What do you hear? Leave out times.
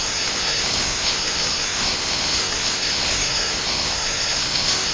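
Rainforest insect chorus: a steady, high, pulsing trill over a loud even hiss. A few high whistles fall steeply in pitch, a couple of times.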